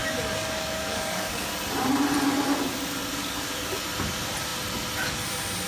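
CNC press brake back gauge moving on its servo axis drives: a whine that starts and stops over a steady machine hiss. A louder whir lasts about a second, about one and a half seconds in.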